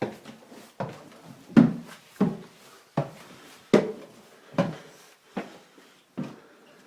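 Footsteps on wooden stairs: about nine steady thuds, a little over one a second, stopping near the end.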